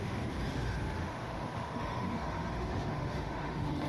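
Steady mechanical background hum with a few faint steady tones, even throughout.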